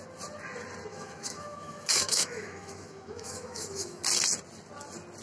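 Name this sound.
rustling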